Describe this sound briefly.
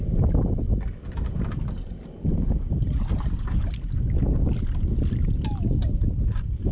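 Wind rumbling on the microphone over small clinks and splashes as a metal teapot and glass are rinsed by hand in a plastic bowl of water.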